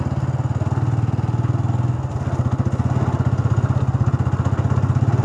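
Motorcycle engine running steadily while the bike is ridden slowly, at about 15 km/h, along a dirt trail, its firing pulses coming fast and even; it grows a little louder near the end.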